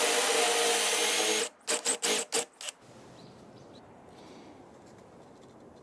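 Cordless drill spinning a Forstner bit as it bores a flat-bottomed hole into plywood. It runs steadily, stops about one and a half seconds in, and then gives several short bursts within the next second.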